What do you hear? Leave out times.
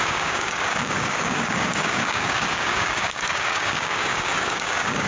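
Wood campfire crackling with many sharp pops under a pot of stew. It turns into a steadier, louder hiss with fewer pops.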